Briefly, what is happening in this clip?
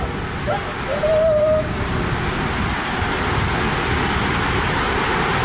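Water rushing through an enclosed water-slide tube as a rider slides down, a steady rush of water and sliding noise.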